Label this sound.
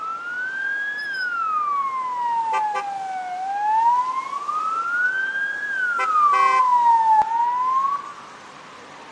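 siren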